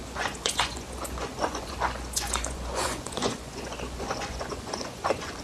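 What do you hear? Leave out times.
Close-up mouth sounds of a person eating noodles: chewing, with many short, irregular clicks and smacks.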